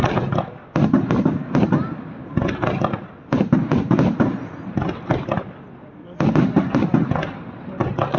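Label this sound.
fireworks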